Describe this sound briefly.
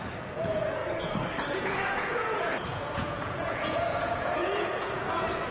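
Live basketball game in a large echoing gym: a ball bouncing on the court amid players' voices and shouts.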